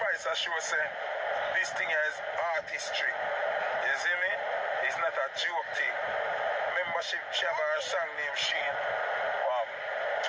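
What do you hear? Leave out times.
A man talking without pause, his voice thin and radio-like with little low end.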